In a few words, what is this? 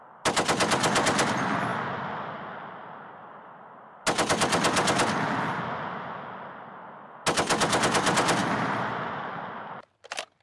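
machine gun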